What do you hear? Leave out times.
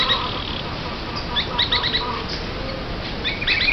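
Several wild birds calling in woodland: repeated short high chirps and brief warbled phrases, some sung several times over.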